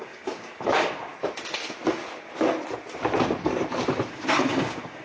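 Rummaging by hand through a box of paperwork: paper rustling, with a few sharp knocks and thuds, the loudest near the middle.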